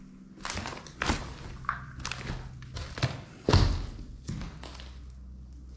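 A run of irregular thumps and knocks in a reverberant room, the loudest about three and a half seconds in, followed by a low steady hum.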